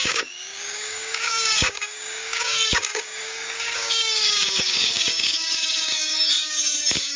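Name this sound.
rotary tool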